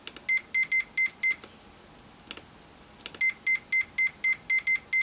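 Fluke 87V multimeter's continuity beeper giving short, high beeps about four a second, each one set off by a tester shorting its probes with pulses of under a millisecond. Five beeps come, then none for about two seconds apart from a few faint clicks, then the beeps resume steadily.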